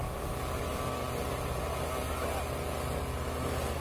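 A small engine running steadily at an even pitch under a loud, constant machinery din.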